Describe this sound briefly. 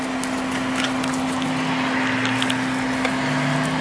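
A steady electrical or mechanical hum, with faint scattered rustles and small taps from gloved hands wrapping resin-soaked mesh tape around a stainless steel pipe.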